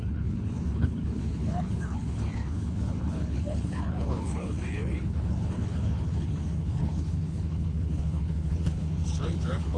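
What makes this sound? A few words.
car engine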